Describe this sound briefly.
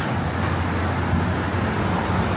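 Steady road traffic.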